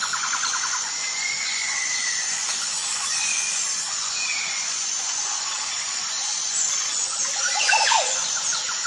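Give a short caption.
Woodland ambience: a steady high insect chirring with evenly pulsing notes, over which birds give short chirps and repeated fast trills.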